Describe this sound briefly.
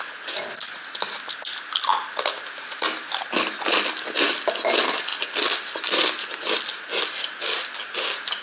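Close-up crunching and chewing of crisp multigrain cereal candies with white glaze, steady and irregular throughout.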